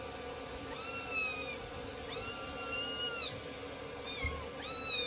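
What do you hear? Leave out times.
Young kittens mewing repeatedly over steady running shower water during a bath.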